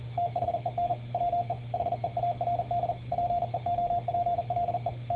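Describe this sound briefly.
Morse code practice tone at 40 words per minute.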